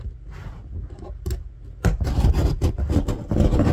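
A worn blade cutting open a package: quiet clicks at first, then from about halfway a run of scratchy, crackling cuts with sharp clicks.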